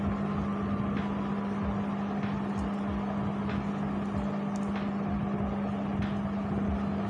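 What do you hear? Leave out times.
A steady low hum over a steady background noise.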